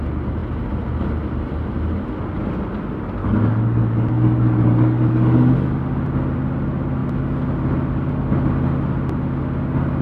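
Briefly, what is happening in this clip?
An LS-series V8 in a swapped vehicle pulling away and accelerating on the road, not yet at full operating temperature.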